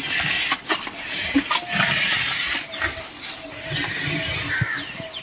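Cattle feed rustling and knocking in a trough as bran is stirred into it by hand and the cows eat, with a few sharp clicks. Insects chirr steadily in the background.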